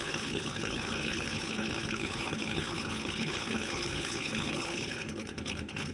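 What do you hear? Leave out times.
Chevrolet C7 Corvette's V8 engine running loud and being revved through its quad exhaust tips.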